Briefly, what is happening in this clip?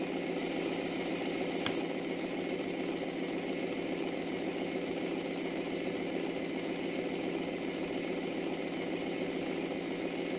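An LGB garden-scale model locomotive's electric motor and gear drive running with a steady, even buzzing hum.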